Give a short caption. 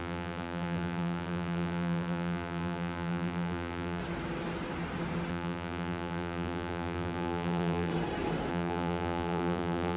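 Kawasaki R211 subway train pulling out.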